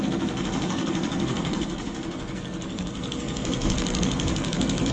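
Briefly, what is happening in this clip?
Tajima multi-needle embroidery machine stitching a design onto a cap: a steady, rapid mechanical chatter of the needle and cap frame.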